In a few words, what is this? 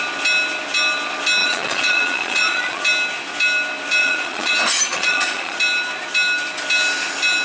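locomotive bell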